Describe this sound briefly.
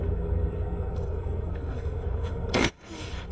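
Tractor-trailer's diesel engine running steadily, heard from inside the cab as a low rumble.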